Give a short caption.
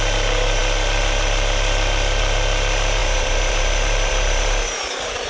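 Chicago Electric corded reciprocating saw running at speed, its blade cutting down through a wooden pallet.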